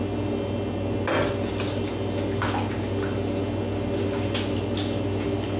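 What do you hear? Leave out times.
A spoon scraping and knocking inside a steel pot as thick macaroni and cheese is tipped and pushed out into a glass baking dish: scattered light clicks.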